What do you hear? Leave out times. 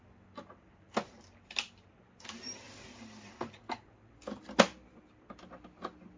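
Scattered sharp clicks and knocks from hands working at the back of a large DLP projector, likely connecting it up to be powered on.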